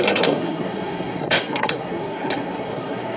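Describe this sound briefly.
Motors and gears of a student-built pick-and-place robot arm running with a rattling, ratchet-like buzz as the arm moves.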